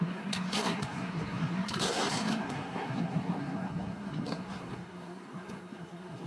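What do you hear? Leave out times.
Dog with her muzzle in her water bowl, slurping and blowing bubbles in the water.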